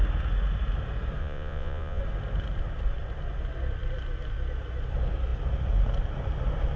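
Low, steady rumble of a moving motor vehicle: engine and road noise.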